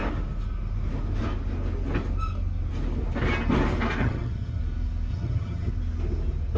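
Steady low diesel-engine rumble with scrap steel clanking and ringing three times: about a third of half a second in, around three and a half seconds in and near the end.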